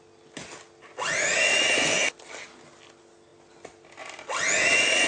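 Electric hand mixer beating flour into a thick cake batter; twice it spins up to a loud, steady whine lasting about a second, and runs quieter in between.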